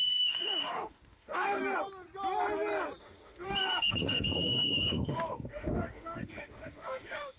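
Two shrill blasts of a coach's whistle, each about a second long and about four seconds apart, with players shouting between and after them.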